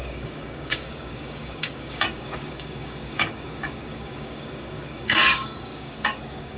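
Plastic rice paddle knocking and scraping against a rice cooker's inner pot and a stainless steel mixing bowl as cooked rice is scooped across: about six separate knocks, the loudest a longer clatter about five seconds in.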